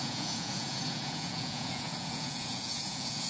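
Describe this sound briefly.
An Indian express train passing at speed.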